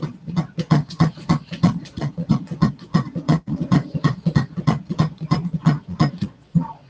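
A utensil beaten quickly by hand in a mixing bowl, about four strokes a second, as cheesecake batter is mixed; the strokes thin out near the end, with one last sharp knock.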